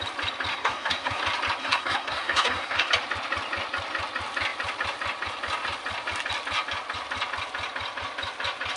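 Two-wheel hand tractor engine running with a steady, even low beat, with metal clattering from the machine and its iron cage wheels as it is driven along.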